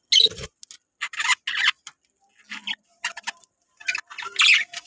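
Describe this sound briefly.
Budgerigars chirping and chattering in short, irregular bursts of high-pitched calls.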